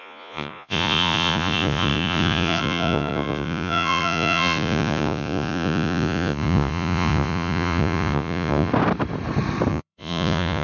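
Wind rush and road and engine noise heard while riding pillion on a moving motorcycle or scooter, with a vehicle horn honking a few times about 1.5 to 4.5 seconds in.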